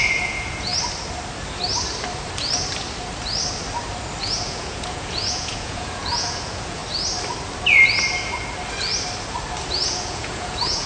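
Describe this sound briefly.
Outdoor ambience with birds calling.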